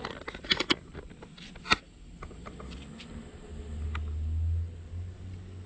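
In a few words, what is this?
car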